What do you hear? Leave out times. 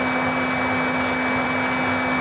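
Electric nail drill with a cylindrical bit running with a steady hum while it grinds down gel overlay and a nail tip, making repeated short scratching strokes against the nail.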